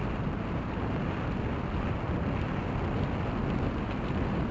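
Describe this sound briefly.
Steady wind rush on the microphone of a camera riding on a moving bicycle, mixed with the rolling noise of tyres on a crushed-stone trail.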